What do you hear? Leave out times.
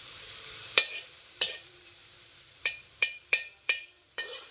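Sliced onions sizzling in oil in a wok, stirred with a metal spatula that scrapes and clinks against the pan again and again.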